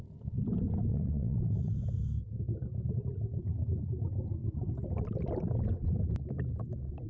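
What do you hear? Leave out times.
Underwater ambience: a continuous low rumble of water moving around the submerged camera.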